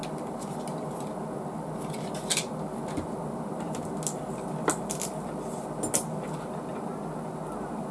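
Light, sharp clicks and taps of small plastic model-kit parts being handled and fitted, a handful of them, mostly in the middle, over a steady low background noise.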